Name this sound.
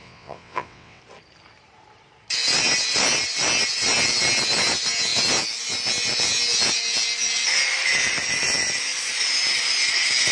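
angle grinder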